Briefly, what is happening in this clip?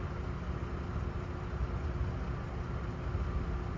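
Distant Piper PA-28 Cherokee's single piston engine and propeller droning steadily as the plane climbs away after takeoff.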